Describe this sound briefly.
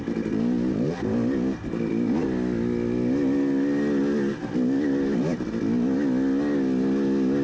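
2018 KTM 250 XC-W TPI two-stroke dirt-bike engine under way on a trail, its pitch rising and falling over and over as the throttle is opened and closed.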